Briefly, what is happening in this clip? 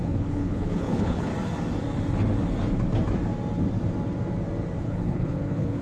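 Diesel engine of a 490-class Sumitomo excavator, heard from inside the cab, running steadily under working load. A few knocks and clatters come as the bucket dumps soil into a dump truck and digs into the trench.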